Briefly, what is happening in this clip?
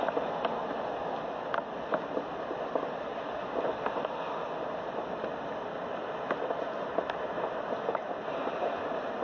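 Steady thunderstorm rain: an even hiss scattered with many small ticks of drops.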